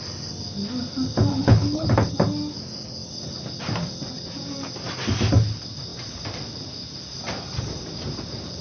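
Steady, high-pitched chorus of night crickets and other insects. Over it come a few knocks and thumps of bedding being moved around on a wooden plank floor, about one and a half seconds in and again about five seconds in.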